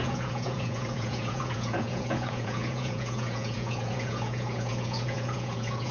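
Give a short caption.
Aquarium filter running: a steady trickle and bubbling of water into the tank over a low steady hum, with a few faint clicks.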